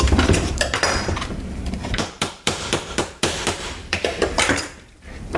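Sharp, irregular wooden knocks and clatter as a hinged wooden soap mold is set down and handled on a countertop, about a dozen in quick succession in the middle of the stretch.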